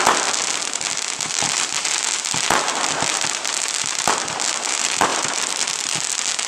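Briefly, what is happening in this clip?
Star Shooter consumer fireworks going off in a quick, irregular series of crackling pops and bangs over a steady hiss.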